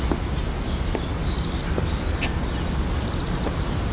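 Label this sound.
outdoor ambience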